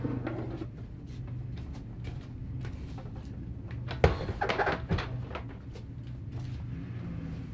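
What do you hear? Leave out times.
Cabinet door opening and closing with knocks and clatter as items are handled in the cupboard.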